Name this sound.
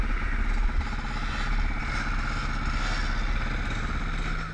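motorcycle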